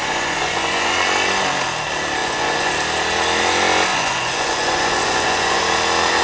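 Yamaha Y15ZR's single-cylinder engine accelerating, its pitch rising three times and dropping at each gear change, with wind rushing over the helmet. The owner says its clutch plates are worn out, so the engine revs high while the speed lags.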